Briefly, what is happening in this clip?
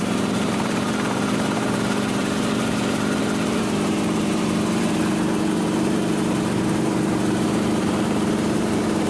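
Helicopter engine and rotor running steadily, heard from inside the cabin: an even drone with a steady hum of several tones under a broad hiss.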